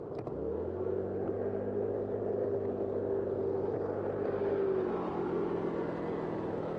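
A motor vehicle's engine pulling away from a green light. Its pitch rises just under half a second in, holds steady, then drops lower a little after four and a half seconds in, over steady traffic and road noise.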